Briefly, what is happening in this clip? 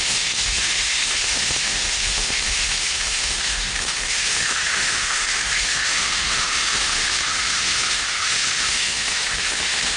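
Pork belly frying on a cast-iron cauldron lid (sotttukkeong): a steady sizzle of hot fat with fine crackling and spitting.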